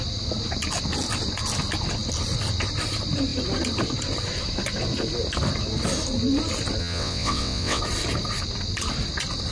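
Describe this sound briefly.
Steady high chirring of night insects, with scattered small clicks and smacks of people chewing and picking at food with their hands.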